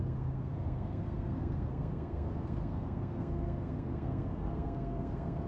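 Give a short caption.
Busy railway station ambience: a steady low hum from trains standing at the platform under the general noise of passengers moving about.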